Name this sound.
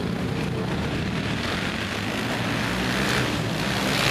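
ATV engine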